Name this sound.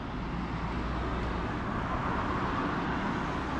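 road traffic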